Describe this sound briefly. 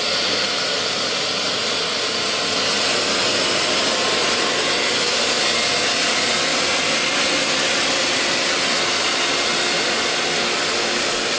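Canister vacuum cleaner running steadily, pulling air through a long suction hose of a cyclonic dust-extraction setup: a continuous airy rush with a faint steady whine.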